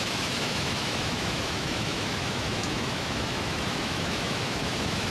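Steady rain falling on trees and foliage during a tropical storm: an even, unbroken hiss.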